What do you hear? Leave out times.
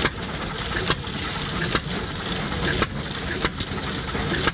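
Antique engine-driven concrete block-making machinery running.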